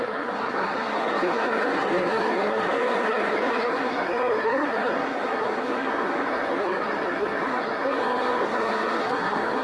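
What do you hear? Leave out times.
Kirby upright vacuum cleaner switched on and running on carpet.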